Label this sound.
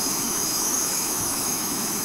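hiss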